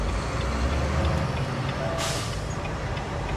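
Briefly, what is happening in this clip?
Semi-truck diesel engine running, heard from inside the cab.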